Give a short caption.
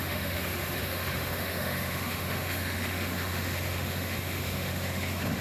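Caterpillar D6N LGP crawler dozer's diesel engine running steadily while the stationary machine raises, tilts and lowers its blade on its hydraulics.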